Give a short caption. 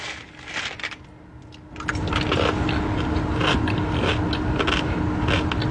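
Small clicks and crackles close to the microphone.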